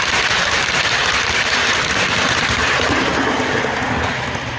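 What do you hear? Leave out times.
Model Class 68 diesel locomotive and its coaches running past close by on model track.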